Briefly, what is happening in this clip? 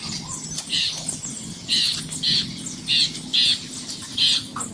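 A bird calling over and over.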